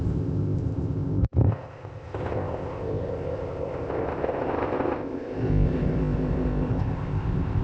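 Car engine and road noise heard inside the cabin while driving: a heavy low rumble that drops out abruptly about one and a half seconds in, then a steady engine hum with a few level tones, growing louder near the end.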